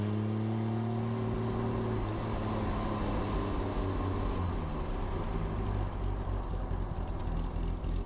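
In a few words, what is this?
car engine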